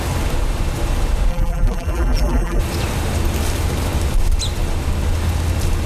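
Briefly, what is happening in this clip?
Small birds chirping in short, high calls scattered through.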